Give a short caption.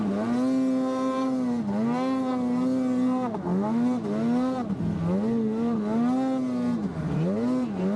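Naturally aspirated Polaris RMK Khaos two-stroke snowmobile engine revving under throttle, its pitch climbing to a high steady note, dipping and climbing again over and over as the throttle is worked.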